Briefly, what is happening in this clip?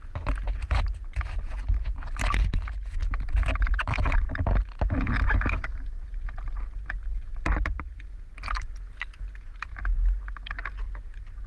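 Small ocean waves lapping and splashing against a camera held at the water's surface: irregular slaps and sloshes over a steady low rumble of moving water.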